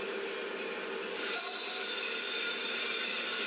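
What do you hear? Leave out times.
Coffee roaster running.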